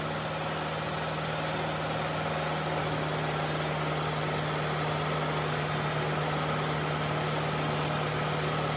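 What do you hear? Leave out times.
Hydraulic press running with a steady hum as its ram comes down onto a steel beam laid across a truck axle housing.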